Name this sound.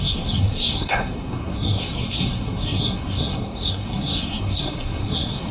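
birds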